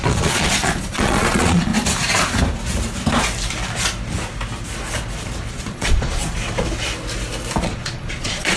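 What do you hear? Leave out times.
Cardboard box being opened by hand: tape and cardboard flaps pulled and rubbed, with scattered small clicks.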